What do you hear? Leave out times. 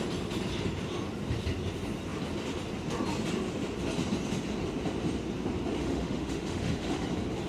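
Inside a New York City 7 train R188 subway car running between stations.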